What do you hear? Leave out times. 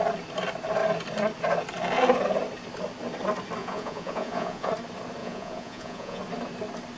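Homemade pen-plotting drawing machine running. Its drive makes a wavering whine while the jointed arms move the pen over the paper, with fast irregular ticking throughout.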